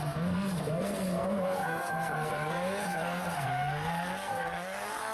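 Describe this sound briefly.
Drift cars sliding through a corner, engines revving up and down while the tyres squeal and screech.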